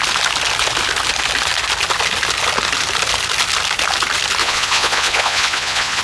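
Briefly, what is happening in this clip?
Garden pond fountain splashing steadily, water falling onto the pond surface in a dense crackling patter.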